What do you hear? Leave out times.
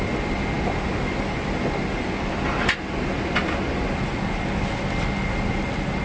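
Steady rushing cabin noise from a Boeing 777-300ER airliner's air-conditioning.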